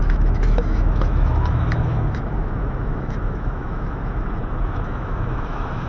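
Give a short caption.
Street traffic ambience.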